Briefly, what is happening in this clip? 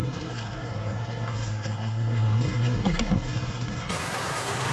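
Pickup truck engine running at low speed while the truck crawls over a rocky dirt track.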